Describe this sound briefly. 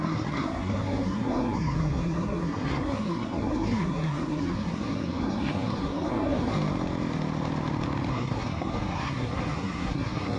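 2019 Suzuki RMZ450's single-cylinder four-stroke engine with a Yoshimura RS-12 full exhaust, heard from on the bike while riding. The revs rise and fall again and again as the throttle is opened and closed.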